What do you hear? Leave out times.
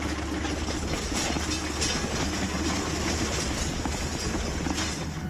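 An air seeder drill working a field, with its openers dragging through the soil and the frame, tines and hoses rattling steadily over a low machinery hum.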